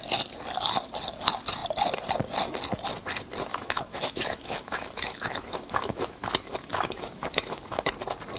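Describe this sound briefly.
Crunching and chewing of fried churros, picked up close by a clip-on microphone: the crisp crust crackles in a dense, steady run of small cracks with each bite and chew.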